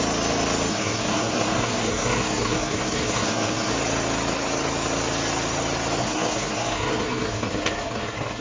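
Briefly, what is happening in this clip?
Gasoline engine of a portable band sawmill running steadily at speed while the band blade cuts along a log.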